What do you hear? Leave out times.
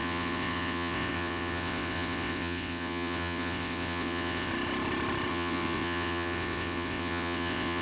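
Single-cylinder four-stroke GY6 150cc ATV engine with a newly fitted PZ27 carburetor, on choke.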